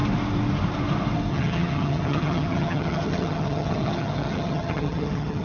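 Small family roller coaster train of linked cars rolling along its steel track, a steady rumble with a faint hum and a few light ticks.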